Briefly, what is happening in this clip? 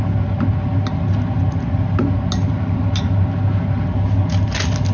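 A steady low mechanical hum throughout, with scattered light clicks and clinks of food prep: cut tomato and tofu going into a glass bowl and mushrooms handled on a wooden cutting board.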